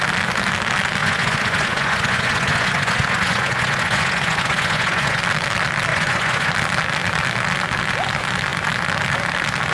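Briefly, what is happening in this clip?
A large bank of ground firework fountains firing all at once, making a dense, steady crackle of many small pops.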